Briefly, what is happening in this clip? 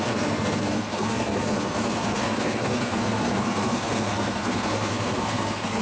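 Twin-turbocharged V8 in a Fox-body Ford Mustang idling steadily, with no revs.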